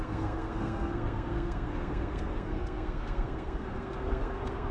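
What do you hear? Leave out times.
Wind and road noise from riding a fat-tire e-bike, with a faint motor whine that drifts slowly up and down in pitch.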